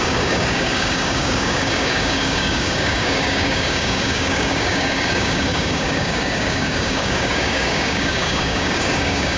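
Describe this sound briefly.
BNSF diesel locomotive horn blowing the grade-crossing signal, long, long, short, long.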